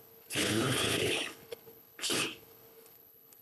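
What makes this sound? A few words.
mouse click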